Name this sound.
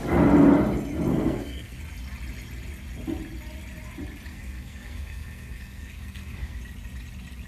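draining water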